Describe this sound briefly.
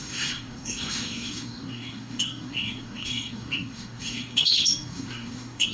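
European goldfinch singing: scattered, twittering short notes.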